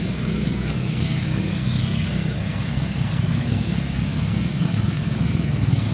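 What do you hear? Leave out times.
Steady low rumbling background noise, with a few faint short high chirps now and then.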